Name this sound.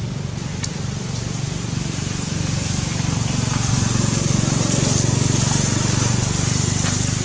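vehicle engine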